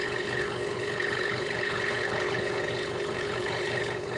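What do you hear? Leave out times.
Hegner Multicut 2S scroll saw running with a steady mechanical hum as its blade cuts a small piece of wood.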